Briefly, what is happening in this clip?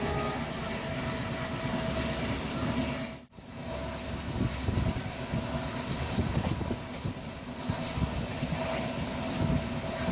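Passenger coach running at speed on a diesel-hauled train: rumble and clatter of wheels on rail with rushing wind.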